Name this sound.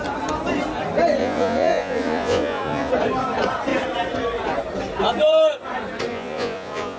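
knife chopping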